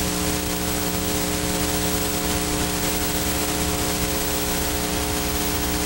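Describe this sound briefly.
Steady low electrical hum with faint hiss and no other sound: the background noise of an unsoundtracked film transfer rather than any motorcycle.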